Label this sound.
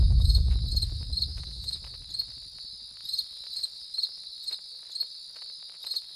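cricket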